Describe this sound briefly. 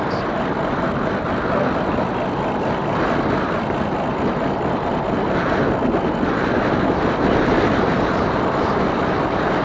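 Steady rushing wind noise on the microphone of a camera riding on a moving e-bike.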